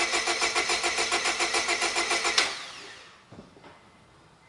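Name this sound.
car engine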